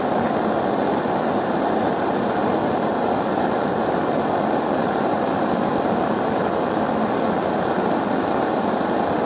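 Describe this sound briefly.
Water-jacketed pulse detonation engine fired on LPG and compressed air, running steadily with a continuous dense roar and no breaks.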